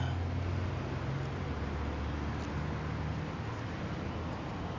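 A motor vehicle engine running with a steady low hum, with a few faint clicks over it.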